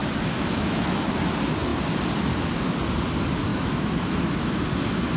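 Ocean surf breaking and washing up the shore in a steady, unbroken rush.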